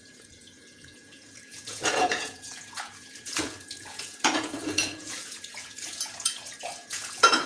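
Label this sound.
dishwashing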